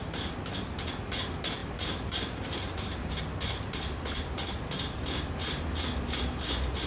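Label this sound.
serving jig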